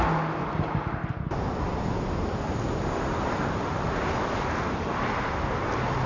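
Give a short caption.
Porsche 911 Turbo S (991) twin-turbocharged 3.8-litre flat-six accelerating, its note rising steadily. After a sudden cut.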